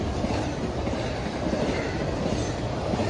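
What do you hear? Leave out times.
Intermodal freight train cars loaded with double-stacked containers and trailers rolling past: a steady rumble and clatter of steel wheels on the rails.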